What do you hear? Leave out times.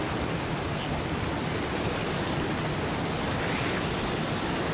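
Creek water rushing over a shallow rocky riffle.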